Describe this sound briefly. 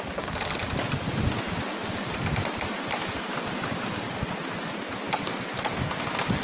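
Crackling frost: a dense, continuous crackling and snapping over the rush of wind in trees.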